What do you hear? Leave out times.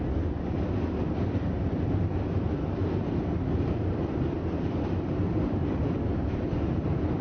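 New York subway Q train running across the Manhattan Bridge, heard from inside the car: a loud, steady rumble of wheels on the rails.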